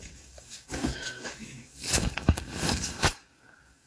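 Handling noise as a car alternator is shifted about on a workbench: rustling and scraping, ending in one sharp knock a little over three seconds in.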